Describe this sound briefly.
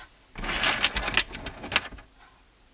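Small plastic Plus-Plus building pieces clicking and rattling against each other and a tabletop as they are handled and spread out.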